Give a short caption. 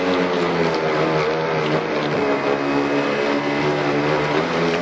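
Electric 590 motor of an RC speedboat running on a 4S LiPo, heard from on board.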